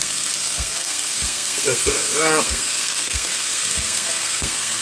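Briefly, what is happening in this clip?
Diced onion and green pepper frying in a hot nonstick skillet, with a steady sizzle.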